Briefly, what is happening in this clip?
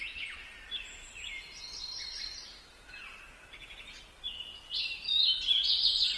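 Many small songbirds chirping and twittering together, short high calls overlapping continuously.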